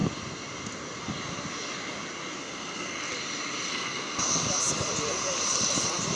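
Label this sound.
aircraft engine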